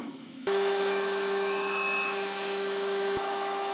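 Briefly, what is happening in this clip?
Sliding table saw running and cutting a wooden board, a steady motor hum with the noise of the blade in the wood. The sound breaks off abruptly several times.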